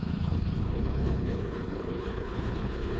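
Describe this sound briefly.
Single-cylinder adventure motorcycle running under way, with wind rushing over the microphone.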